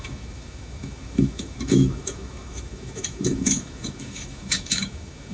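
Light clicks and taps of small parts being handled in a Sig Sauer P320 pistol slide while the striker and rear cover plate are refitted: a few scattered clicks, the loudest about one and a half seconds in.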